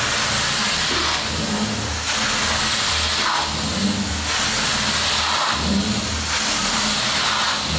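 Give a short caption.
Carpet cleaning extraction wand drawn over carpet in repeated strokes.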